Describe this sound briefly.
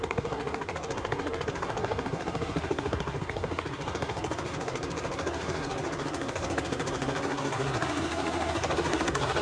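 Small two-bladed helicopter approaching and descending low over the field, its rotor and engine growing steadily louder as it comes close.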